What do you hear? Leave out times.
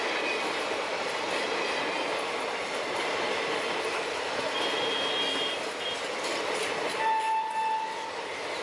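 Indian Railways express passenger coaches rolling past at speed, wheels running and clattering over the rails.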